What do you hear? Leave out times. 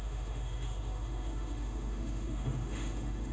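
Fishing boat's engine running steadily at idle, a constant low hum.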